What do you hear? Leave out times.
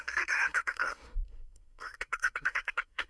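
Dolphin burst-pulse chatter.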